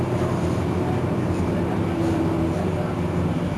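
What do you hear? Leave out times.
Iveco Crealis city bus running: a steady engine drone with a whine that comes and goes.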